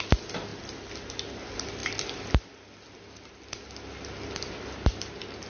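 Cumin seeds sizzling in hot oil in a clay pot: a faint steady hiss scattered with small crackles, and three sharper pops about two seconds apart.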